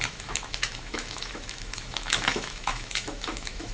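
Small anchovies (netholi) deep-frying in hot oil in a kadai, with irregular crackling and spitting over a steady sizzle.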